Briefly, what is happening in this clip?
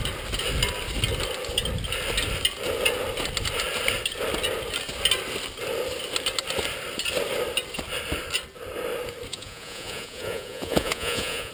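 Mountain bike being pushed on foot over dry grass and dirt: the rear hub freewheel clicks as the wheels roll.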